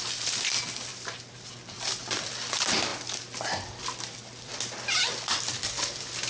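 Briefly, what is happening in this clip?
Metallic plastic tinsel streamers on a child's bike handlebar rustling and crinkling as they are handled and spread out, with irregular light clicks and taps from the bike being handled.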